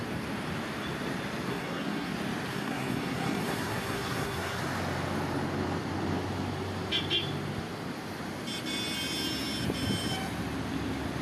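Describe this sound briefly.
Steady road traffic noise with wind on the microphone.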